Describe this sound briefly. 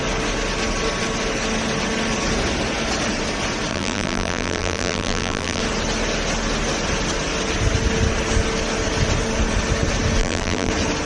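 Industrial cardboard shredding and baling line running: a steady, dense mechanical hum of electric motors, conveyor and hydraulic power unit with a few held tones.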